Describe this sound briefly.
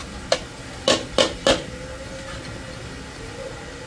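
Metal spatula scraping through dry granules in a metal pan, with a few sharp clicks of metal on metal.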